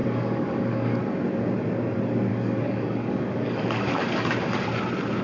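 A steady low hum under waterside background noise, joined about three and a half seconds in by irregular rushing and splashing as brown pelicans beat their wings and take off from the water.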